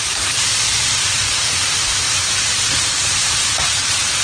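Spring-roll filling of minced meat and shredded carrot sizzling steadily in a frying pan as a slotted metal spoon stirs it, with a couple of light scrapes of the spoon against the pan.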